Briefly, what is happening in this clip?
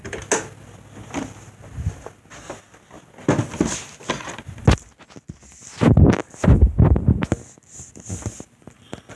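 Phone being handled right against its microphone.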